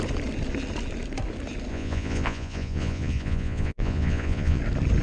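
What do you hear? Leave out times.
Santa Cruz Nomad mountain bike rolling fast over dirt singletrack: wind buffeting the handlebar camera's microphone over the tyres on the trail, with scattered clicks and rattles from the bike.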